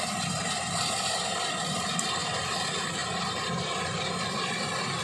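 Kubota rice combine harvester's diesel engine and threshing machinery running steadily under load while it cuts rice.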